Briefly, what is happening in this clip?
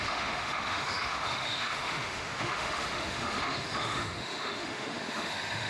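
Shantui crawler bulldozer working, its diesel engine running steadily under a continuous dense clanking and squealing of its steel tracks.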